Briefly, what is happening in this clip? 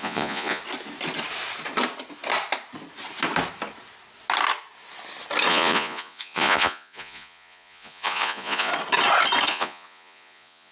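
Hard plastic Milwaukee drill case being opened and rummaged through: the case and lid clicking and knocking, the corded drill lifted out, and loose metal drill bits clinking.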